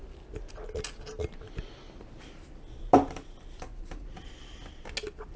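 Small clicks and faint rubbing from a red pump oil can being squirted onto a piston's gudgeon pin and the piston and conrod being handled, with one sharper click a little past two and a half seconds in.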